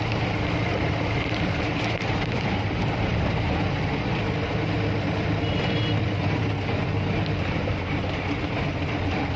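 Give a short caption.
Truck diesel engine running steadily, heard from inside the cab.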